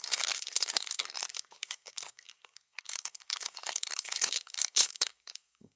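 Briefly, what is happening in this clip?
Clear plastic doll packaging crinkling as it is handled and cut open with scissors, in short irregular bursts of crackling with brief pauses.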